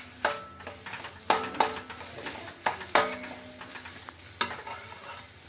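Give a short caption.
Metal spatula stirring and scraping a thick fish-and-potato mixture frying in a metal kadai, with a soft sizzle underneath.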